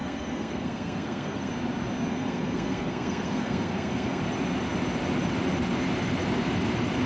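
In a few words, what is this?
train doors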